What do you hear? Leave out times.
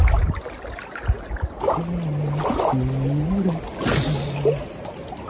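Small waves lapping and trickling against a rocky lakeshore, steady and fairly faint, with a few low thumps of wind on the microphone.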